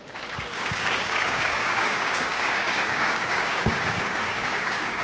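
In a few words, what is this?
applause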